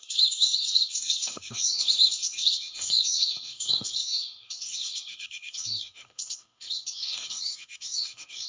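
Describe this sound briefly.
Dense, continuous chirping and twittering of many small birds, with a few short breaks and a few faint soft knocks.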